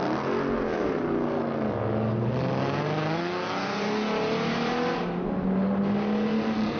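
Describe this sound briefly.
Chrysler 300 sedan's engine revving hard as it pulls away. The pitch climbs, drops at each upshift and climbs again several times.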